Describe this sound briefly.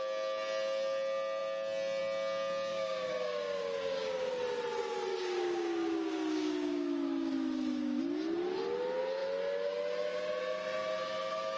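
Federal Signal Thunderbolt 1000T outdoor warning siren sounding the Attack signal, a loud wail of two close pitches together.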